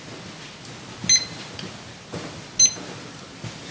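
Two short, high-pitched beeps, about a second and a half apart, over quiet room tone in a council chamber.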